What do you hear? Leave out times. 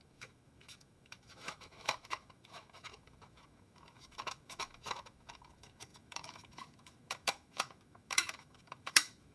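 Small plastic model-kit parts handled and fitted together.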